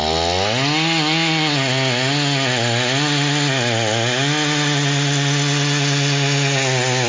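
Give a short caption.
Professional Stihl chainsaw's two-stroke engine running at full throttle while cutting through a large timber.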